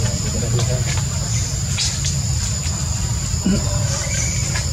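Steady high-pitched insect chorus of crickets or cicadas, over a low rumble, with two brief knocks, one about two seconds in and a louder one near four seconds.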